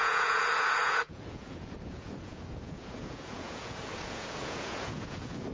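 Hurricane-force wind and surf noise. A loud, steady roar of wind hitting the microphone cuts off abruptly about half a second in, giving way to a lower rushing of storm wind that slowly swells.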